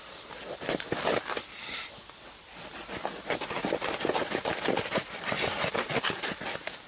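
Irregular rustling and scraping with scattered sharp clicks as an animal hide is pulled and worked by hand while being sewn around a person.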